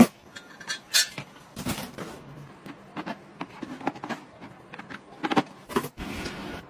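Scattered sharp clicks, taps and scrapes from handling household items: a knife slitting the packing tape on a cardboard box, and a clear plastic egg storage drawer being handled. The loudest is a sharp knock just after the start.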